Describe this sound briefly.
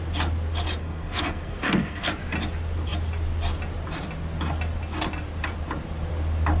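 Irregular metallic clicks and short scrapes from a new screw-in upper ball joint being turned by hand, with a socket, into the threaded top of an MGF front hub.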